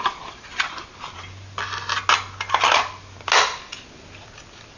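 A Glock 48 being handled against a polymer holster. Several light plastic clicks and knocks come first, then one sharp click about three and a half seconds in, as the pistol seats in the injection-molded Bravo Concealment Torsion 3.0 holster.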